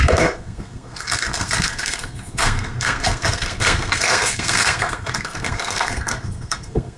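Foil wrapper of an Elite football card pack being torn open and crinkled by hand: a sharp snap just after the start, then several seconds of crackling, rustling foil.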